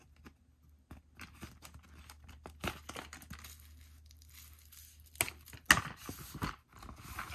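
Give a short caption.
Plastic packaging crinkling and tearing in irregular bursts as a fabric slogan banner is unwrapped by hand.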